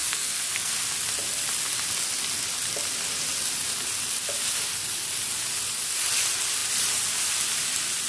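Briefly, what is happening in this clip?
Boiled noodles and vegetables sizzling in a hot non-stick wok on high flame, tossed and stirred with a spatula: a steady frying hiss with a few faint knocks of the utensil against the pan.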